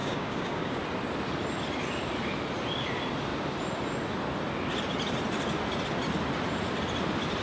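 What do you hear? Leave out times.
Woodland birds calling faintly, with short chirps and whistles scattered over a steady background hiss.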